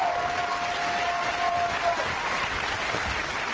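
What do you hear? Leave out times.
Studio audience applauding steadily.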